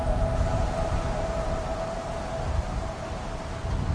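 Ambient soundtrack: a held, sustained tone fades away over the first couple of seconds, leaving a low rumbling drone.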